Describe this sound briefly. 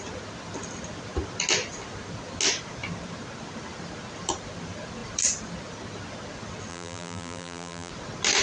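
Small sharp clicks and taps of hand tools on the opened phone's plastic frame and parts, about seven at uneven intervals.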